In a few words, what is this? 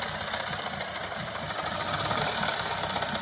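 outboard motor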